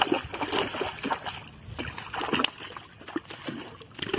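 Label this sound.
water splash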